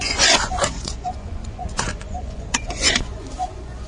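A metal spoon scraping curry out of a cooking pan onto a steel plate: a handful of short scrapes and clinks.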